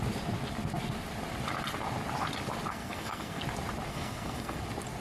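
Saluyot (jute) leaves going into a pot of vegetable soup: light, irregular rustling and small clicks, with a sharper clink at the start.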